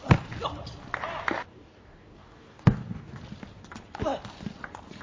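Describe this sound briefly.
Table tennis rally.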